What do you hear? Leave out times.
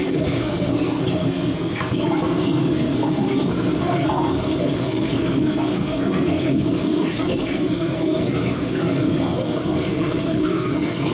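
Steady sound of running, trickling water with small splashes, unbroken throughout.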